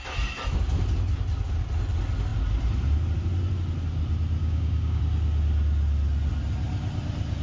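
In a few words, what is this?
car engine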